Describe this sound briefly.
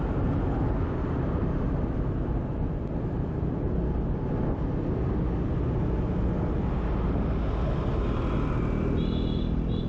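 Steady engine and road noise from riding a motor scooter in traffic.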